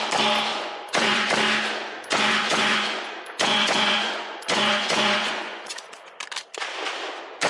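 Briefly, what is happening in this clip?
Semi-automatic pistol firing in quick pairs of shots, double taps.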